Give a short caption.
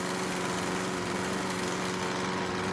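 Lawn mower engine running steadily while mowing grass, with scattered sharp ticks over its drone.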